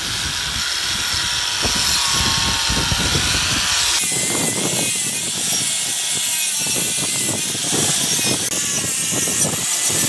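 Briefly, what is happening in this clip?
Power tool running in several cut-together stretches, with a steady high whine.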